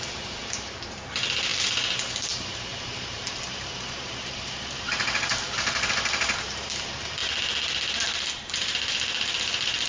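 Airsoft guns firing full-auto in four bursts of one to two seconds each, a fast, even ticking rattle.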